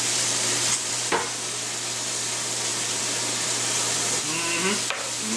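Chicken pieces searing in hot oil in a pan, sizzling steadily, with a few sharp clicks about a second in and near the end.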